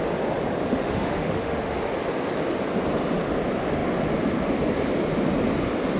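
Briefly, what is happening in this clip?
Steady rushing of fast, turbulent water flowing down a concrete aqueduct channel, mixed with wind buffeting the microphone.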